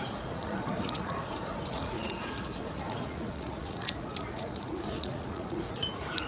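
Slime being kneaded and pressed between fingers: faint, scattered sticky clicks and squelches, a few sharper pops standing out.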